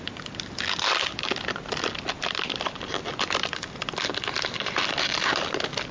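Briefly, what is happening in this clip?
Foil wrapper of a Panini Flux basketball card pack being torn open and crinkled by hand.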